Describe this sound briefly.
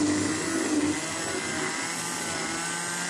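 Electric hand blender running in a steel pot of spiced buttermilk, its motor pitch wavering as the blade moves through the liquid.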